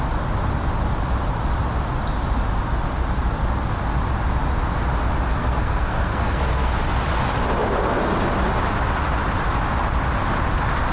Newcastle upon Tyne, UK - Underpass from Exhibition Park below A167
Recording made in underpass from Exhibition Park below A167. Sound of cars traveling along road above. Rainy August night around 10pm.
10 August 2016, 22:00